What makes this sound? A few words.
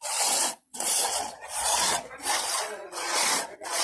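crosscut saw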